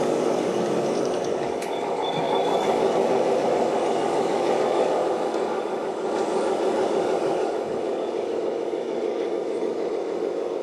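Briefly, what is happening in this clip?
Radio-controlled scale model trucks and construction machines running, a steady engine-like drone.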